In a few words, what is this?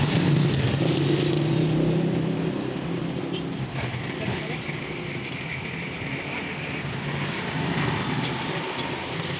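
vehicle engine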